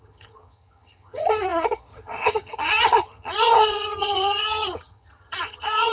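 A three-month-old baby fussing in cry-like wails: a couple of short wavering cries, then one longer cry about three and a half seconds in, and a brief one near the end.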